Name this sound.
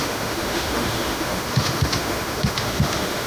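computer keyboard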